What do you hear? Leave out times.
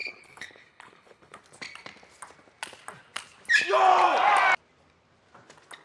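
Table tennis rallies: the ball clicking back and forth between bats and table in a large hall. Three bursts of crowd cheering come after won points, each cut off sharply.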